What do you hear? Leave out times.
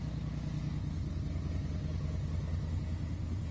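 1996 Yamaha V-Max's V4 engine idling through a Marving aftermarket exhaust during a choke-on cold-start warm-up, running a little rough until warm.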